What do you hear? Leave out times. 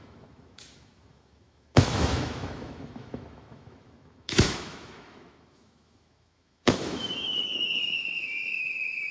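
Daytime aerial fireworks: a dozen sharp shell bursts, each trailing off in a long echo.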